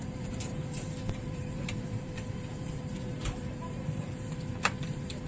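Steady low hum of an airliner cabin with a faint steady tone, broken by several short clicks and knocks as the overhead bins and bags in them are handled; two of the sharpest come near the end as a bin is pushed shut.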